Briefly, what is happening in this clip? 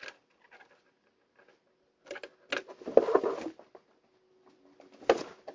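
Small clicks and rattles of hands working crimped wire terminals and a plastic rocker switch.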